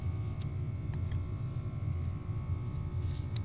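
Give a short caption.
A steady low rumble of background noise.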